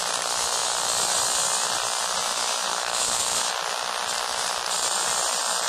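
Small electric motors and plastic gears of a motorized Lego Technic grader whirring as it drives, a steady high hiss-like buzz that swells and fades a little as the model moves.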